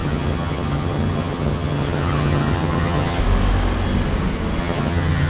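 Road traffic: a motor vehicle's engine rumbling as it passes, loudest about three seconds in.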